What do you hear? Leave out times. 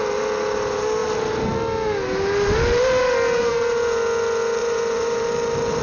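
ZMR 250 racing quadcopter's brushless motors and propellers whining, heard from the camera mounted on the drone.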